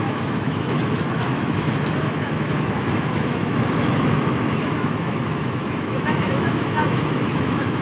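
Steady background noise of a bus terminal, with parked coaches idling.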